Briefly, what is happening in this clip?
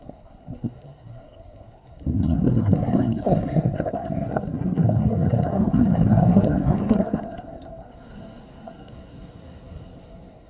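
Scuba diver breathing through a regulator, heard underwater.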